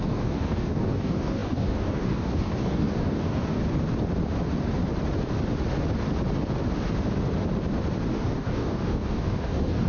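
Steady road and wind noise of a car driving at speed, a low, even rumble with no changes.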